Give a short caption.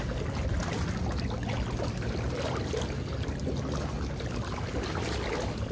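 Okuma Alaris 20 spinning reel being cranked while playing a hooked fish, under steady wind noise on the microphone and small waves lapping at the shore.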